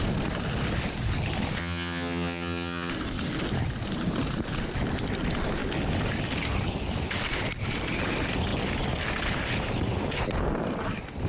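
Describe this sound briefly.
Wind buffeting a GoPro's microphone during a fast downhill mountain-bike run, with the bike's tyres on a rocky trail and frequent sharp knocks and clatters as the bike goes over bumps.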